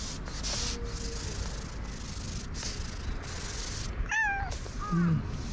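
A cat meowing twice, a short high meow about four seconds in followed by a lower meow that falls in pitch.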